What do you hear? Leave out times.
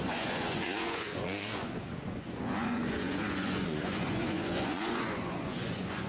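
Motocross dirt bikes racing on the track, their engines revving up and down as they accelerate and shift, the pitch rising and falling again and again.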